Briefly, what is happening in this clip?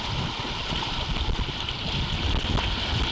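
Rushing water and wind buffeting the microphone as an inflatable tube slides down a water slide.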